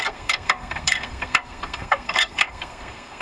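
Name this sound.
wrench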